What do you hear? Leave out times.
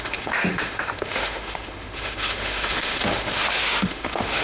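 Men eating in a ward: chewing and biting into food, paper wrappings rustling and crackling, with glass and dishes clinking now and then in short, irregular clicks.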